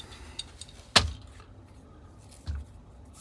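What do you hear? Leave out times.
A bore snake swishes briefly as it is pulled out of an AR-15 barrel. Scattered light clicks and taps follow as the rifle's upper receiver is handled.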